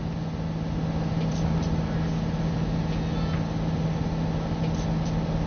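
A semi-truck's diesel engine and road noise heard inside the cab while rolling downhill: a steady low drone with one strong, even hum.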